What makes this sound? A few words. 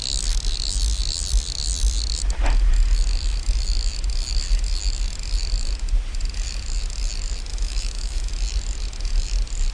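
fishing reel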